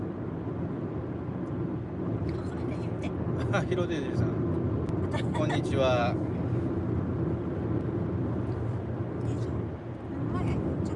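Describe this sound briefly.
Steady road and engine rumble inside a moving minivan's cabin. Short snatches of a voice come and go over it.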